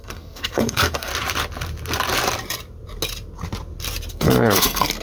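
Cardboard box of sticker packs being handled and opened by hand: flaps scraping and crinkling as packs are pulled out, with a sharp snap about a second in.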